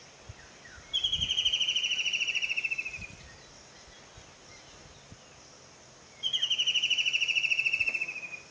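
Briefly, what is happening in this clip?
White-throated kingfisher calling.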